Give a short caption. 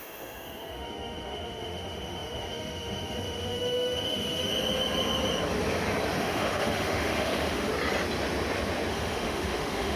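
Electric multiple-unit trains running through a station, including a London Midland Class 350/1 Desiro passing along the platform, wheels running on the track.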